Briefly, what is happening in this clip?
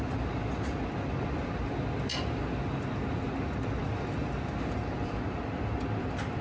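Nieco chain-conveyor broiler running: a steady mechanical hum and rush from the machine and its moving conveyor chains, with a few faint clicks. The gas has just been turned back on and the burners have not yet caught.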